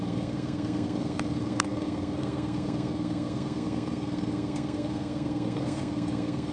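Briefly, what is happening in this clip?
A workshop machine running steadily with an even, pitched hum.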